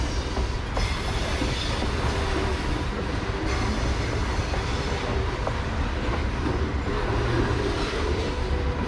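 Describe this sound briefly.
Freight hopper cars rolling slowly across an old railroad bridge. A steady low rumble is broken by repeated metallic knocks and clanks from the wheels and the bridge deck, with thin wheel squeals at times.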